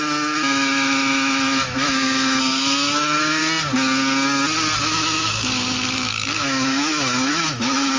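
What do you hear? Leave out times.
1984 Honda CR80R's single-cylinder two-stroke engine running at high revs while riding.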